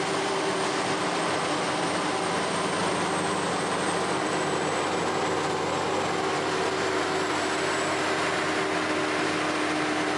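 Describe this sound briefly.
Krone BiG X self-propelled forage harvester chopping whole-crop silage: a steady, heavy machine drone of the engine under load with the chopper and blower running. A thin high whine that wavers slightly runs through it.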